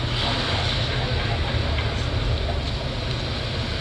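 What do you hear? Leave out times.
Sludge/doom metal band's amplified, distorted guitars building a loud, swelling drone.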